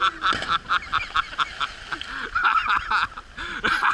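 People's voices calling out in loud, short bursts, with no clear words.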